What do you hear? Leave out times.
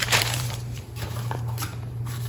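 Plastic shopping bags crinkling and rustling, with papers and small objects knocking and shuffling as a desk drawer is emptied by hand.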